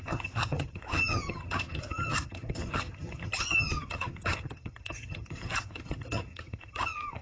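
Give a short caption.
Baby kittens mewing.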